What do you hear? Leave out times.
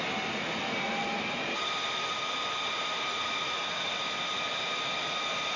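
F-35's Pratt & Whitney F135 jet engine running on the ground: a steady rush with several high-pitched whines.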